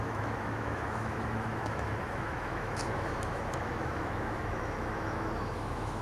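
Steady hum of distant city traffic, with a few faint ticks.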